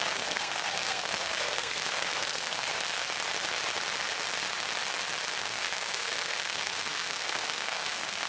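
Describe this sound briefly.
A brick of thousands of firecrackers going off at once. The bangs come so fast that they merge into one unbroken, dense crackle, steady in loudness throughout.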